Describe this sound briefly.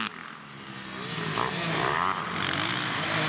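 Kawasaki KX250F single-cylinder four-stroke motocross bike revving up and down as the rider works the throttle around the track, the engine note rising and falling over and over.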